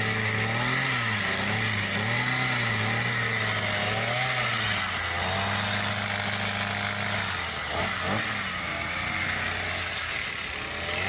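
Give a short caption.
Small-engine gas hedge trimmer running throughout.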